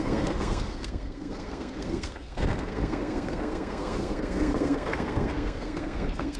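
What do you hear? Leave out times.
Electric mountain bike riding fast down a rough forest trail.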